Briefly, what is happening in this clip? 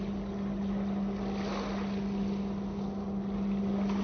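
Steady low engine drone from a large container ship and its attending tug, held on one tone throughout. Irregular gusts of wind buffet the microphone.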